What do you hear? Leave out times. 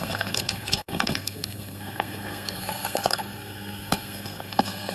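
Scattered light clicks and short rustles, as of small movements over plastic bags and paper, over a faint steady electrical hum.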